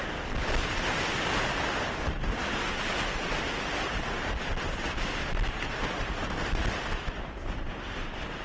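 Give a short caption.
Loud wind buffeting on a helmet camera's microphone as the rider gallops a polo pony, with a heavy low rumble.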